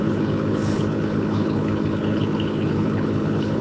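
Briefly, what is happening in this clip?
Aquarium pump humming steadily, with water bubbling and a few faint small pops.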